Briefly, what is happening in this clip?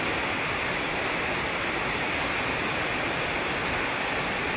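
Brasstown Falls: water rushing steadily over rock ledges and cascades.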